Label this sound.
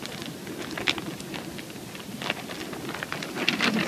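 gravel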